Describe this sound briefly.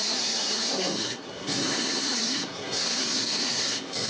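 Metal lathe cutting a steel bearing ring: a steady hiss from the cut over the hum of the running spindle, broken off briefly a few times.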